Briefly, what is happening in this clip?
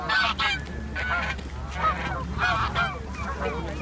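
A flock of geese honking: many short calls, one after another and overlapping.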